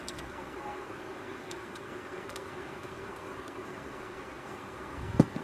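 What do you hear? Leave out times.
Handling noise of a smartphone's plastic housing being picked up and turned over in the hands.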